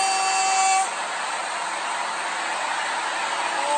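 A vehicle horn sounds one steady note for about a second and cuts off, followed by the steady noise of city street traffic.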